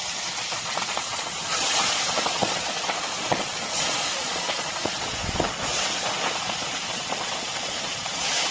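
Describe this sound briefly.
Tengra catfish frying in hot oil in a karahi: a loud, steady sizzle with scattered pops.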